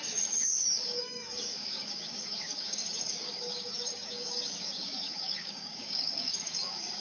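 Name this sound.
insects and birds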